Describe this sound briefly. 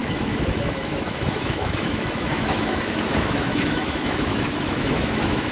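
Electric locomotive and the coaches of the Garib Rath Express passing close by on the track. The locomotive's loud running hum comes first.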